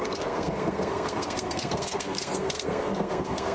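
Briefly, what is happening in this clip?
On-board running noise of a JR 115 series 3000 subseries electric multiple unit, recorded near the coupler: a steady hum under the car with the coupler knocking and rattling throughout.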